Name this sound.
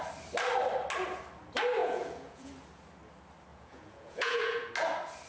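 wooden sword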